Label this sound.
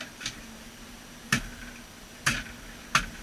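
boat gear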